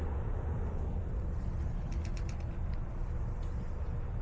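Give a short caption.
Train running, a steady low rumble with light creaks and clicks over it.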